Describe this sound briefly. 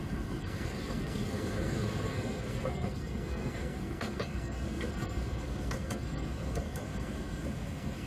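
Steady low rumble of road noise from inside a moving car, mixed with a Hankai tramcar running on the street track alongside.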